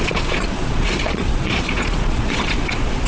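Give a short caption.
Close-miked chewing of crunchy KitKat chocolate-covered wafer, with irregular crisp crunches and mouth sounds.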